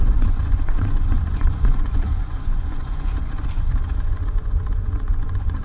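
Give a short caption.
Suzuki Jimny driving on a dirt road: a steady engine and road rumble, heavy in the low end, rising and falling in loudness.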